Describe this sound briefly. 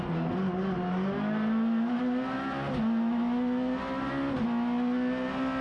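Race car engine heard from inside the cabin, held at high revs through a slalom, its pitch dipping and climbing back several times as the driver lifts off and changes gear between cone chicanes.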